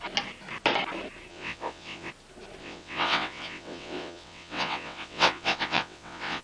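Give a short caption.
A turning tool cutting the bottom of a wooden bowl held in a plywood donut jig on a wood lathe, heard as irregular scraping and clicking bursts. The bowl's broad, lopsided bottom cannot be centred, so it runs off-centre against the tool.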